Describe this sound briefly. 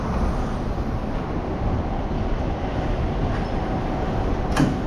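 Street traffic and wind noise, a steady low rumble, heard from a bicycle riding in a city bike lane.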